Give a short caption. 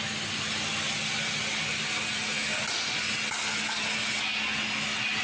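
Workshop noise.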